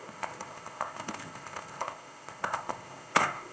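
Typing on a computer keyboard: a run of faint, irregular keystrokes, with one louder key strike about three seconds in.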